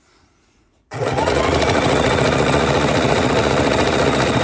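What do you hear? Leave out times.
Domestic electric sewing machine stitching a seam through layered fabric.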